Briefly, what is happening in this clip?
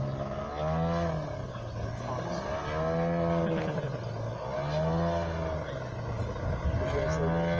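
Engine of a large-scale radio-controlled aerobatic model plane in flight.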